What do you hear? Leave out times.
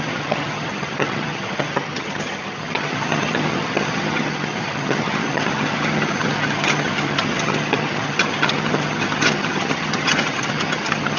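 Portable butane-canister stove burning with a steady hiss under an aluminium mess tin. Scattered light clicks and rustles come as instant cereal powder is shaken in from a sachet.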